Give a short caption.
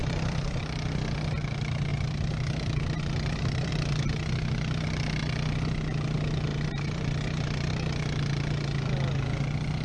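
ATV engine running at a steady speed while towing a dirt bike on a strap. Its low, even drone is mixed with a constant rush of tyre and trail noise.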